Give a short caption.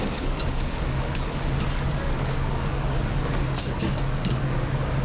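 Steady roar of commercial kitchen ventilation with a low hum, broken by several sharp metal clinks from tongs against a charcoal grill's steel grate and fittings.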